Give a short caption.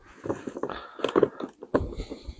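Irregular clicks, scrapes and knocks of a hand tool working on the 10 mm bolts that hold a part in the engine bay of an ATV, with parts being handled.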